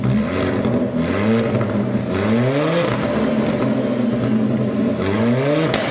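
Car engine revving, its pitch climbing steeply about two seconds in and again near the end, with a sharp click at the top of the second rise.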